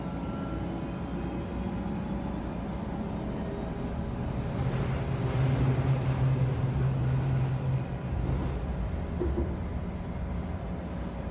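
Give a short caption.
Onboard running noise of a Bombardier Flexity light rail vehicle pulling away and gathering speed: a steady hum with a motor whine that slowly rises in pitch as it accelerates.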